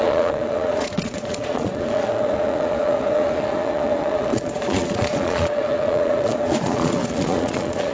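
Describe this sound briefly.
Vacuum cleaner running steadily through a hose attachment, sucking up a pile of small mixed debris off carpet, with the bits rattling and crackling through the nozzle and hose.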